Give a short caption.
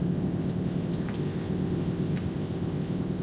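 Fishing boat's engine running steadily: a constant, loud droning hum that does not change, with a few faint clicks and knocks from work on deck.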